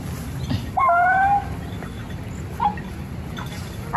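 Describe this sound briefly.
Hunting beagles baying in pursuit.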